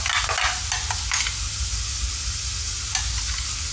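Metal spoon stirring a thick mayonnaise-and-ketchup dip in a ceramic bowl, clinking against the bowl several times in the first second and a half and once more about three seconds in.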